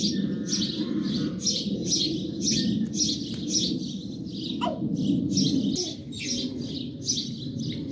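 A small bird chirping over and over, short high chirps about two a second, with one lower falling note about four and a half seconds in, over a steady low hum.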